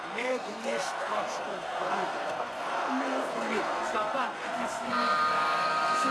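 An arena crowd shouting and chanting, many voices overlapping. About five seconds in, a steady ringing tone sounds over it for about two seconds.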